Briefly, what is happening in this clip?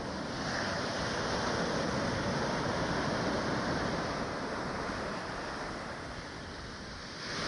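Ocean surf breaking on a beach: a continuous rushing wash that rises and falls as the waves come in.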